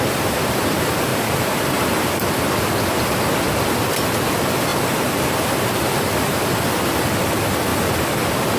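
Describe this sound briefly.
Whitewater river rapids rushing over rocks in a steady, even roar of water.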